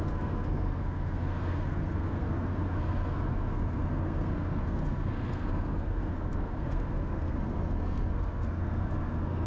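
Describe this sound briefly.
Car driving at a steady speed: a constant low engine and road drone with a faint steady whine above it.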